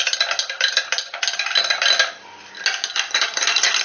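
Steel spoon stirring liquid in a small bowl, scraping and clinking against the sides in quick strokes, with a short pause about two seconds in.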